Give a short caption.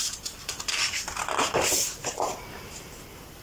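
Pages of a hardcover picture book being turned and pressed flat by hand: several soft paper rustles.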